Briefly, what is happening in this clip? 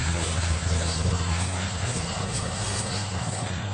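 Boiling water pouring in a steady stream from a thermos flask into a metal basin of instant noodles.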